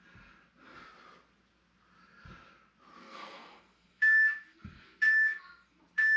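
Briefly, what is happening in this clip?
Heavy, breathy exhaling during an ab exercise, with a few soft thuds.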